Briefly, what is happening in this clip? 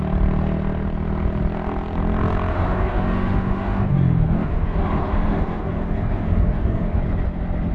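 Yamaha XSR155's 155 cc single-cylinder engine running as the motorcycle rides along.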